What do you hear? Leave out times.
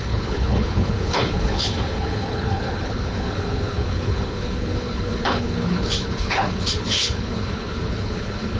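Cab of an NS SGM Sprinter electric train: a steady low running rumble, with sharp knocks and rattles scattered through it, several of them close together.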